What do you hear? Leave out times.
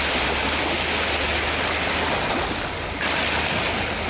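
Small waves washing onto a sandy shore, with wind rumbling on the phone's microphone.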